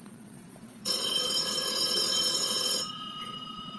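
A telephone ringing once. The ring starts about a second in, sounds for about two seconds, then fades away.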